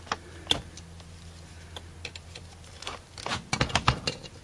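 Light metallic clicks and taps of a hand tool and fingers working on the throttle plates and screws of an Autolite 4100 four-barrel carburetor's throttle body: a few scattered clicks, then a quick run of them about three seconds in.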